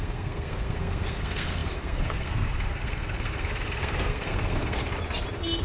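Small engine of a motorised two-wheeler running steadily at low speed, with a brief high tone near the end.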